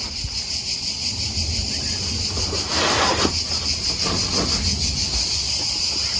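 Crickets chirping steadily in a high, fast-pulsing trill, with a short burst of noise about three seconds in.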